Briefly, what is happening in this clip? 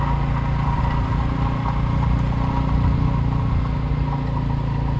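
Motorcycle engine running steadily while riding, with wind and tyre noise on a wet road.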